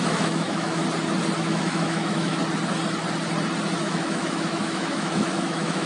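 Aquatic weed harvester boat's engine running steadily, a constant hum with a steady low tone over a noisy rush.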